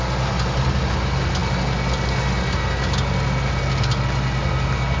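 Yanmar EcoTra tractor's diesel engine running under load, driving a rear-mounted flail mower that is cutting roadside grass. A steady low hum, with scattered sharp ticks and crackles from cut grass and debris striking the mower.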